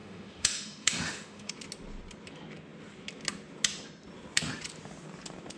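Small torque wrench clicking and ticking against engine-bracket bolts, tightening them to 6 newton-metres; irregular light metal ticks with a handful of sharper clicks.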